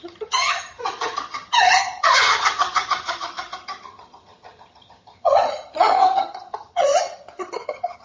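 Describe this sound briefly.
A man and a woman laughing hard together.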